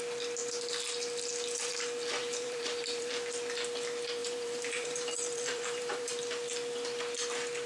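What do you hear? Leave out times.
Close-up eating sounds of fried chicken: scattered short wet clicks, lip smacks and crackles of chewing and picking at the meat.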